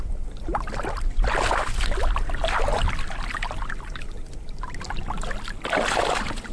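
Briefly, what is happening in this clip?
Shallow muddy water sloshing and splashing in irregular swishes as a person wades barefoot and gropes through it by hand.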